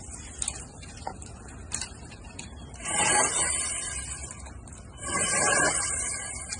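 Powerworks 60V brushed-motor electric pole saw running in two bursts of about a second and a half each, its chain cutting into an overhead branch. A few short sharp clicks come before and after.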